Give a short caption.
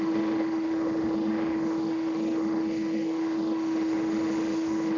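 Sandblasting a long metal part of an antique plow plane in a blast cabinet.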